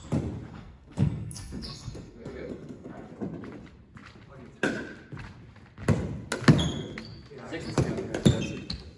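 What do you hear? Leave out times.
Pickleball rally on a hardwood gym floor.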